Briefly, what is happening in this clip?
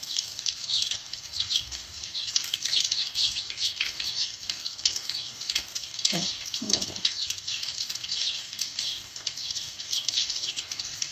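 Fabric rustling and crinkling as hands smooth, fold and measure a sheet of cloth, making a continuous run of fine, rapid crackles.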